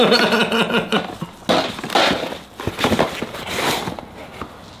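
Gloved hands rummaging through a cardboard box of toiletries: plastic bottles and packaging knocking and rustling in scattered clicks, busiest in the middle. A voiced exclamation fills the first second.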